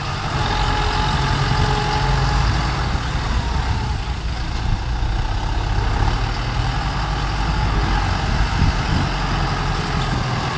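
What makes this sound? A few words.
tractor engine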